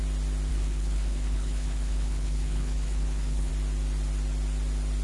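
Steady low electrical mains hum with a faint even hiss; no stirring, scraping or sizzling stands out above it.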